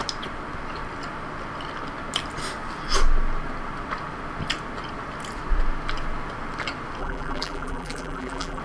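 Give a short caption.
Close-up chewing and eating sounds of a person eating jajangmyeon (black-bean sauce noodles), with scattered small clicks of chopsticks against the bowl.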